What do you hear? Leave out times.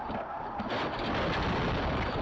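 Dashcam audio of a highway car crash: steady road noise.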